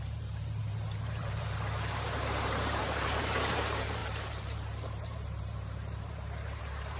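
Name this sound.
ocean surf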